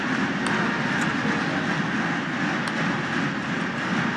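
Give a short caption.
Steady noise of a large basketball arena crowd during live play, with a few short sharp clicks from the court.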